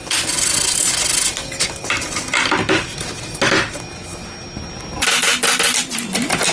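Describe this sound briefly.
A hand chisel cutting into a wooden pool-table rail.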